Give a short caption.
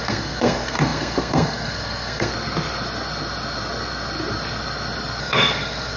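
Metal ladle knocking against a stainless steel stockpot while stirring simmering soup.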